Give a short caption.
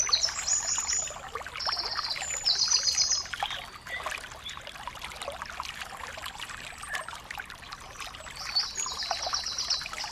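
Birds chirping in short, high, repeated calls over a steady trickling, crackling noise.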